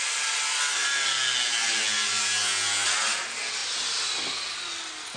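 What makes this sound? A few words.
angle grinder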